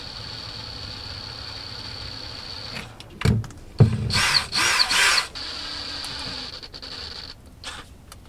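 Lightweight power drill running slowly with a steady high whine as its bit bores a shallow hole in the 1994 F150's transmission for a thread-repair insert. About three seconds in come two knocks and a second or so of louder, rougher grinding before the steady whine resumes. A few clicks follow near the end.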